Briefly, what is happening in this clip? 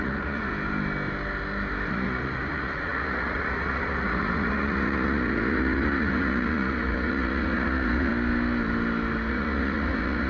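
Yamaha MT-25's parallel-twin engine through an open, aftermarket exhaust, pulling under load on the move.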